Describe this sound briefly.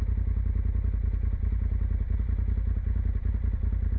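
Polaris side-by-side UTV's engine running steadily as it drives along a gravel trail, a loud, even rumble heard from the cab.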